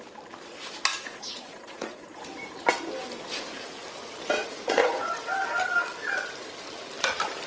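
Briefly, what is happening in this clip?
A metal ladle stirs chicken pieces frying in curry paste in a large aluminium pot. A steady sizzle runs under irregular scrapes and knocks of the ladle against the pot.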